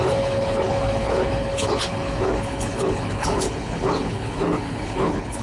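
Open two-roll rubber mixing mill running, with a regular mechanical beat about twice a second as rubber compound is worked between its steel rolls, and a few sharp cracks in the middle.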